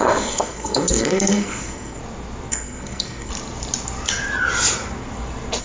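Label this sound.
mouth sounds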